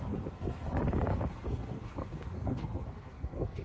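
Wind buffeting the microphone: a low, steady rumble with a stronger gust about a second in.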